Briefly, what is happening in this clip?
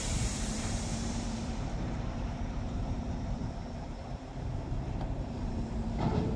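Heavy truck's diesel engine idling with a steady low rumble.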